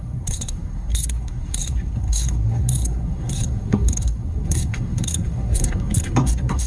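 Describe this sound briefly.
Ratchet wrench clicking in quick runs of even clicks, with pauses between runs, as bolts at the alternator are backed off. A low rumble runs underneath.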